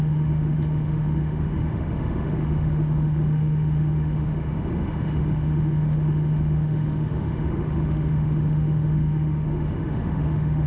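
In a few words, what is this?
jet engine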